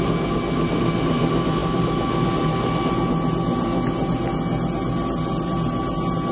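Bell 206 JetRanger's Allison 250 turboshaft and rotor system running steadily, heard from inside the cabin: a constant high whine over a low hum, with a fast, regular pulsing.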